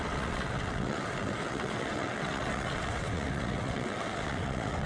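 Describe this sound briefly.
Tracked rice-paddy tractor's engine running steadily under load as it works a flooded field.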